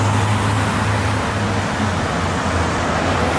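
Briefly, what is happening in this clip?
Steady road traffic noise: vehicles passing with a rising and falling rush of tyres over a low engine hum.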